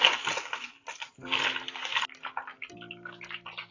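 Chicken skin frying in a pan of hot oil, the oil sizzling in irregular bursts as tongs stir the pieces and lift them out.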